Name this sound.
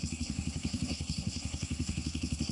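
engine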